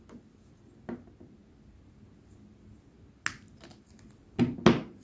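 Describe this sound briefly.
Small handling sounds of thin wires and a red-handled metal hand tool being worked over a plastic bag.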